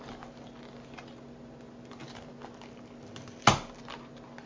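Small clicks and rustles of a cardboard toy box being handled and its top flap pried open, with one loud, sharp snap about three and a half seconds in.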